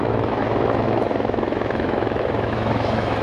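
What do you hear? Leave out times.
Firefighting helicopter hovering low over water, its rotor running loud and steady with a constant low thrum.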